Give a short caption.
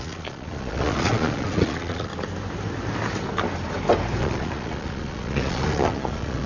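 Toyota 4Runner's engine running low and steady as it crawls an off-road trail, with scattered knocks and clunks throughout.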